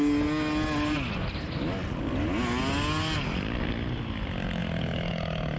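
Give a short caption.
Yamaha YZ250 two-stroke dirt bike engine running hard under throttle.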